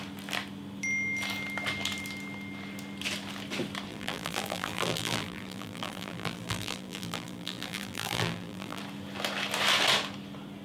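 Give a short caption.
Steady electrical hum of refrigerated drink coolers, with a run of ringing clicks and clinks, rustling, and several loud knocks as cans, bottles and snack packets are handled.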